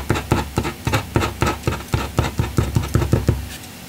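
Quick hatching strokes of a black pen on paper, a fast, even run of short scratches at about five a second that stops about three quarters of the way through.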